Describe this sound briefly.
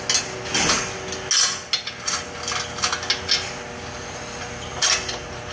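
Irregular metal clanks and clicks of steel hitch parts, pins and latch being handled by hand while a snow blade is latched onto a compact tractor's front mount, with the engine off. About half a dozen sharp knocks.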